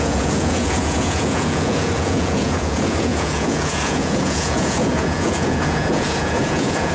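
Several CSX diesel-electric locomotives in a multi-unit lash-up passing at close range, their engines running and steel wheels rolling on the rails in a loud, steady rumble.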